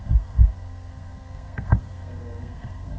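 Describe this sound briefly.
Steady low electrical hum, with about half a dozen sharp computer-mouse clicks and several soft, dull thumps scattered through.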